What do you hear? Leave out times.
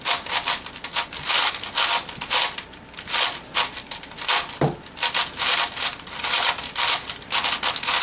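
A plastic 7x7 Rubik's cube being turned rapidly in a speedsolve: a dense run of quick clicking and clacking layer turns.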